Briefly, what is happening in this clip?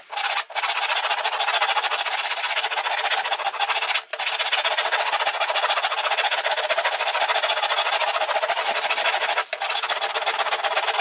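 Rasp and file scraping along a wooden axe handle.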